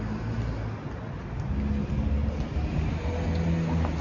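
City street traffic: a low, steady rumble of car engines.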